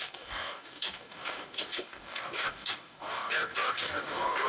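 Two children blowing kisses: a quick, irregular run of lip smacks with breathy puffs between them.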